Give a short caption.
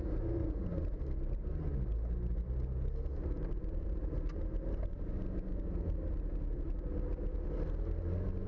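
Off-road 4x4's engine running steadily under load as it drives along a rough dirt track, its pitch rising and falling a little, with occasional knocks from bumps, heard from the bonnet.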